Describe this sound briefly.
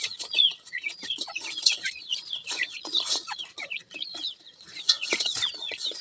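Francolin chicks peeping without pause, a rapid stream of short, high-pitched down-slurred peeps, with scattered clicks of beaks pecking feed in the tub.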